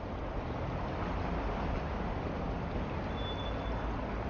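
Steady urban street background noise, a low rumble like road traffic with no distinct events.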